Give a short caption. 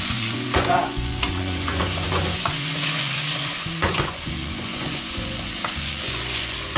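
Vegetables sizzling in a hot wok as a wooden spoon stirs and tosses them.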